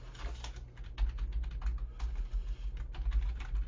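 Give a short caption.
Rapid, irregular clatter of typing on a computer keyboard, over a steady low hum.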